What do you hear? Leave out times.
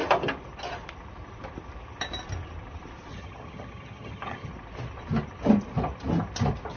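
Ratchet strap being worked at a car's wheel on a trailer.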